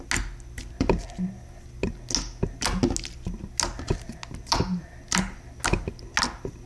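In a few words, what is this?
slime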